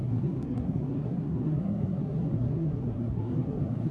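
Airbus A380 cabin noise in flight: an even, unbroken low rumble of engines and airflow with a steady hum running through it.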